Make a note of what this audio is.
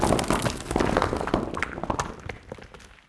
Bricks/Stones/Rocks/Gravel Falling
Rocks, bricks, stones falling, rolling.
Simple mix with minimal cleanup of:
rocks__adamgryu__336023
rockfall2a__alancat__389303
falling-rock__spookymodem__202098
Variations:
break, breaking, brick, bricks, crush, crushing, dirt, dirty, drop, dropping, fall, falling, gravel, noise, noisy, rock, rocks, scatter, scattering, stone, stones